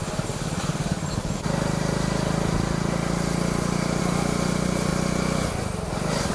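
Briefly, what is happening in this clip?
Motor vehicle engine running as it drives along a road.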